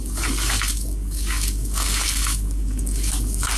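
Hands mashing and mixing boiled potatoes with chopped onion, coriander and green chilli on a steel plate: a run of irregular squishing strokes.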